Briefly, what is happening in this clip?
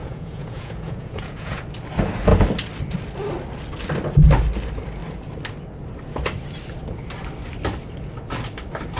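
Cellophane shrink-wrap crinkling and tearing, with cardboard knocks and clicks, as sealed Panini Prizm basketball hobby boxes are unwrapped and opened.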